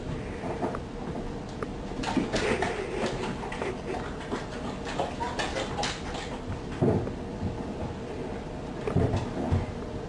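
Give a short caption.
Scattered light knocks and clicks of a dog moving about at a kitchen counter.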